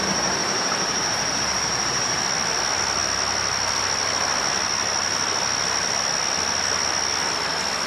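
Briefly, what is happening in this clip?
River water rushing steadily over shallow rocks and riffles, with a steady high-pitched whine running throughout.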